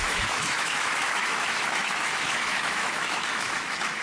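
Lecture-hall audience applauding steadily, the clapping thinning out near the end.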